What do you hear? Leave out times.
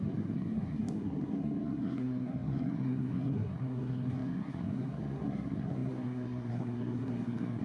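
Off-road 4x4 engine running under load, getting steadily louder.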